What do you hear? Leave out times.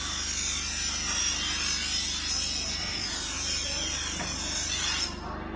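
Electric angle grinder's abrasive disc grinding a metal bar, a steady harsh hiss over the motor's hum.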